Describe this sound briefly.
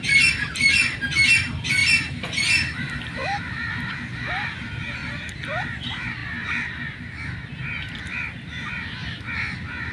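Grey francolin calling.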